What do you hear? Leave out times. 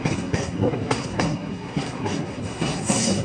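Train ride heard from an open car: steel wheels rumbling over the track with frequent sharp clicks and a clickety-clack.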